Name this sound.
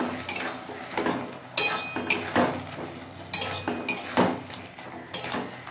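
spatula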